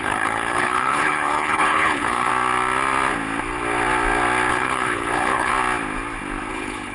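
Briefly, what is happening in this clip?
Honda CRF450X single-cylinder four-stroke dirt bike engine pulling under load, its revs climbing and falling as the throttle opens and closes.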